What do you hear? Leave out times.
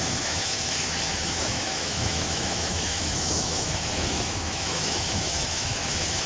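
Kränzle 1122 TST pressure washer running at about 1,000 PSI, its lance spraying water through a 40-degree tip to rinse snow foam off a car's paintwork: a steady hiss of spray over the machine's low hum.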